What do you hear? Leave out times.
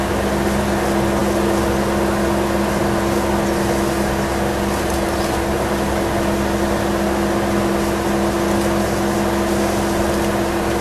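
A steady machine hum of two low tones over a constant hiss, with a few faint short clicks scattered through, including a quick run of four.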